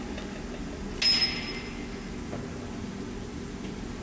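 A single sharp metallic clink about a second in, ringing briefly at a high pitch. It comes from the monstrance or the brass-framed glass door of its throne being handled at the altar, over a low steady room hum.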